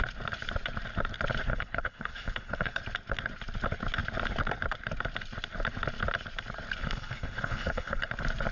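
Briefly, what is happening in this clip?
Downhill mountain bike descending a rough dirt trail at speed, heard through a GoPro: a constant rumble of tyres on the ground with dense, irregular rattling and knocking as the bike hits bumps and roots.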